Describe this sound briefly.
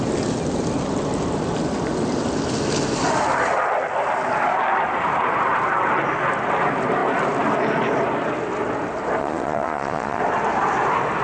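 Jet noise from Blue Angels F/A-18 Hornet fighters flying past: a loud, continuous rushing rumble with no clear pitch.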